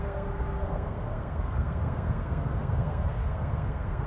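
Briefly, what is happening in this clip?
Jet airliner's engines rumbling steadily as it climbs away after takeoff.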